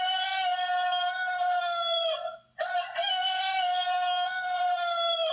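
Recorded rooster crowing, played twice by a children's talking-pen animal sound book. Each crow is one long call of about two and a half seconds that dips in pitch at the end.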